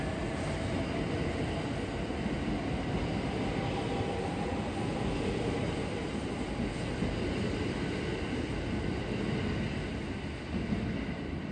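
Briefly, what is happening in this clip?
JR West 681-series and 683-series electric express train pulling away.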